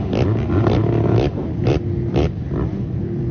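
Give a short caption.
Several motocross bikes idling together at the starting line.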